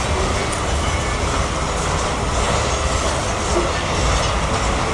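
Mixed freight train's boxcars and lumber-loaded flatcars rolling past on the rails, a steady low rumble.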